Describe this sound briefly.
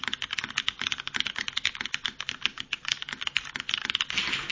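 Continuous fast typing on a DN Works SBL mechanical keyboard with an aluminum plate, lubed Nixie switches and GMK keycaps: a dense stream of key clacks.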